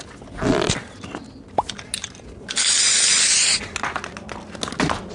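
Scattered short clicks and a brief noisy rustle a little under a second in, then a steady hiss lasting about a second near the middle.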